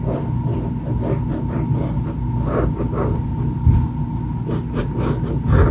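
A Sharpie pen scratching short, quick strokes on sketch-pad paper, faint, with a soft bump about four seconds in.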